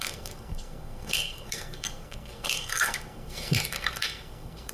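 Eggs being cracked on a ceramic bowl and their shells pulled apart, one after another: a series of sharp cracks and shell crunches.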